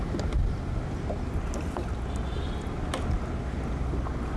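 Steady low rumble of a small boat out on a wide river, with wind buffeting the microphone and a few light knocks.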